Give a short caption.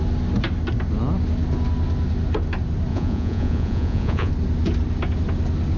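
Boat engine idling with a steady low hum, with a few sharp clicks and knocks from fishing gear handled on the fibreglass deck.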